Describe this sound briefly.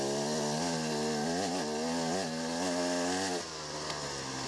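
Dirt bike engine revving up and down again and again as the throttle is worked over rough trail, over a steady rush of wind noise.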